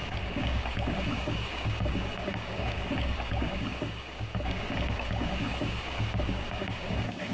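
Shallow river water rushing and splashing around a canoe as it is poled down a riffle over bedrock, with a low steady rumble and a few light knocks, the clearest about a third of the way in and again near the end.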